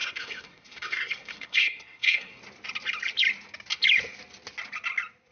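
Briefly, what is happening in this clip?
A group of budgerigars calling in repeated bursts of high chatter.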